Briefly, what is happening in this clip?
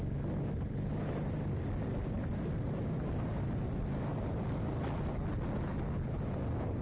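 Big single-cylinder enduro motorcycle engine heard loud from on board, running under steady throttle along a dirt track.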